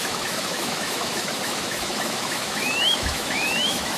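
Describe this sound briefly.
Shallow rocky stream running steadily.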